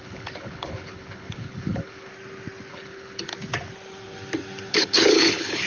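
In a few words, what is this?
power drill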